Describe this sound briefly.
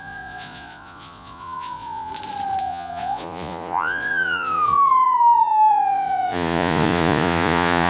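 Several emergency-vehicle sirens wailing at once over scattered crackling.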